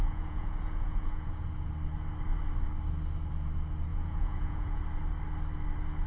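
Cessna 172's piston engine and propeller droning steadily in level cruise, heard from inside the cockpit.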